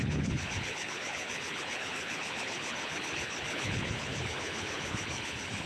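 Surf breaking and washing up the beach, a steady hiss, with gusts of wind rumbling on the microphone at the start and again from about three and a half seconds in.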